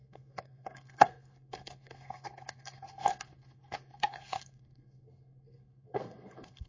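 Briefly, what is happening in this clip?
Upper Deck SP Game Used hockey card box being opened by hand and the plastic-wrapped pack inside torn and crinkled open: irregular rips, crackles and small clicks with short pauses.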